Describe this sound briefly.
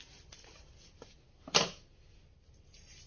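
Hand-work noises as string is handled at a plant's support stake.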